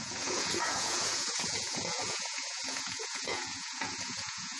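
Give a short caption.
Potatoes and spinach sizzling as they fry in masala in a metal pot, with a metal spoon stirring and scraping through them and knocking on the pot a few times.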